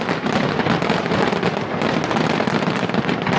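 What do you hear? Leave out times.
Large aerial fireworks display in a dense, continuous barrage: shell bursts booming one on top of another with crackles, and no pause between them.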